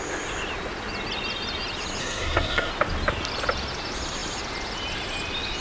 Summer Wetland, Ellen Brown Lake Road. Pictou County, Nova Scotia
Just before sunrise a wetland comes alive with the morning chorus. In the distance a river flows.
World Listening Day
NS, Canada, July 2010